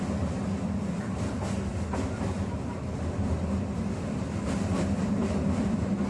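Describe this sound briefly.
Diesel railcar running along the track, heard at the gangway between two coupled cars: a steady, loud running noise of wheels on rails and engine.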